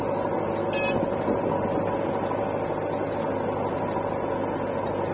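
Diesel engines of a JCB 3DX backhoe loader and a farm tractor running steadily at idle, with a brief high-pitched sound about half a second in.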